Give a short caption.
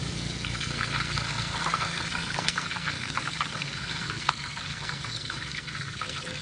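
Battered fritters deep-frying in a pan of hot oil, a dense steady sizzle and crackle, with scattered light ticks of a metal spatula and tongs against the pan and a low steady hum underneath.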